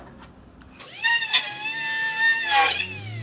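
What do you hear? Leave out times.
Corded Dremel rotary tool switched on.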